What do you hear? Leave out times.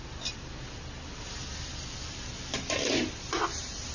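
Metal cookware clinking.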